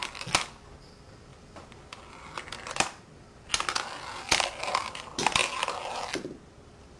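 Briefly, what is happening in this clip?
Glass marbles rolling and clattering down a zigzag run of wooden block ramps, clicking as they drop from ramp to ramp.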